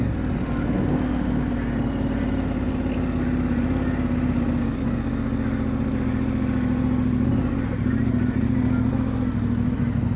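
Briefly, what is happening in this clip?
KTM 1290 Adventure's V-twin engine running at a steady cruise.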